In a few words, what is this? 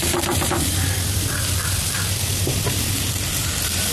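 frying onions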